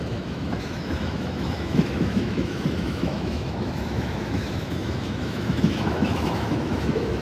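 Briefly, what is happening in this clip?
Freight train cars rolling past: a steady rumble of steel wheels on the rails, broken by occasional sharp clacks.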